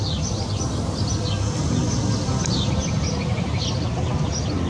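Small birds chirping, a string of short, high, falling chirps, over a steady low rumble of background noise. One sharp click a little before the middle.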